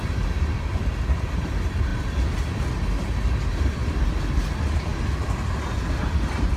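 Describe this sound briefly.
A freight train's tank cars rolling past close by: a steady noise of steel wheels running on the rails.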